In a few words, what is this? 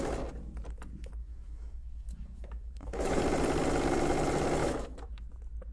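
sewing machine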